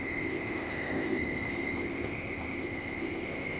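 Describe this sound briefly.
A motor vehicle running on the road.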